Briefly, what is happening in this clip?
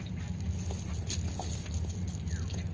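Scattered light clicks and pats as a cast net is shaken out over bare ground: its chain sinkers clink and small fish drop and flap on the dirt, over a steady low rumble.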